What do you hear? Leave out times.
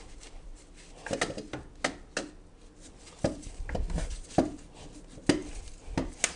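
Irregular metal clinks, knocks and scrapes as a car alternator and its mounting bolts are handled and worked into place on a VW 1.9 TDI engine.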